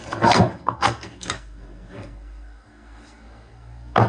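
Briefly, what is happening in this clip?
A socket ratchet wrench working a lawnmower wheel bolt.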